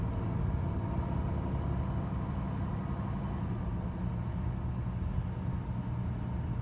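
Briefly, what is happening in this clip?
MAN NL323F bus's MAN D2066 LUH-32 six-cylinder diesel engine running steadily under way, heard from inside the cabin, with road and tyre noise.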